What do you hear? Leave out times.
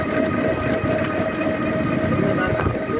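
Running noise of a moving vehicle: a steady low rumble with a continuous high whine over it.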